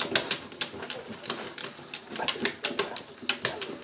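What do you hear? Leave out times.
A bulldog pawing at a window pane.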